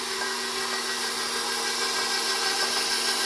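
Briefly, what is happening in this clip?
KitchenAid stand mixer's motor running steadily with its dough hook turning through flour, a constant even whine.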